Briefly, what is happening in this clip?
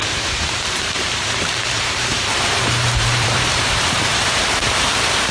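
Rain falling on forest leaves: a steady hiss that grows a little louder.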